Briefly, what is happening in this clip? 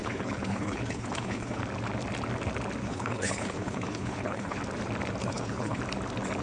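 A large pot of rice, chicken and broth boiling hard, a steady bubbling hiss with a low hum underneath.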